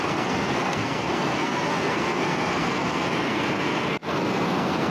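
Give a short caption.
Rushing river water.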